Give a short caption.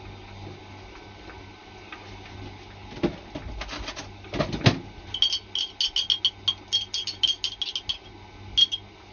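Kitchenware being handled at the counter and sink.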